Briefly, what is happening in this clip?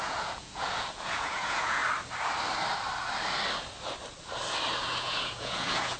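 Felt whiteboard eraser wiping across a whiteboard in several back-and-forth strokes: a dry rubbing hiss that breaks off briefly between strokes.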